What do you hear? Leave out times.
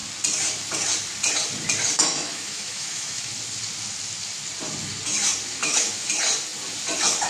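A spatula stirring and scraping food in a steel wok over a steady frying sizzle, in runs of quick strokes with short pauses between.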